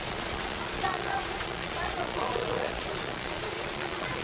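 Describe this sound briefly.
Steady rushing and splashing of a backyard pool's rock waterfall, with children's voices calling out from the pool over it.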